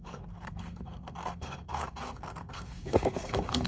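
Scissors snipping a sticker off at the edge of a planner page: a string of small crisp cuts, louder and closer together about three seconds in.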